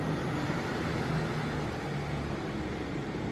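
Class 150 diesel multiple unit rolling slowly past into the platform: its underfloor diesel engine running over a steady noise of wheels on rail.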